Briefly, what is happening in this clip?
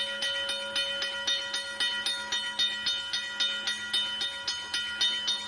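Freight train running.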